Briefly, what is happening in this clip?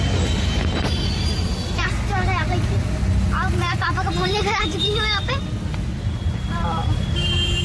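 A car horn sounds in four short beeps, in two quick pairs, over the steady low rumble of a car and the traffic around it. Voices are heard later on.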